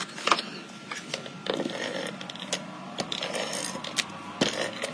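Cardstock and paper being handled and pressed down on a craft mat: soft rustling and sliding with a scatter of light taps and clicks, the sharpest near the end.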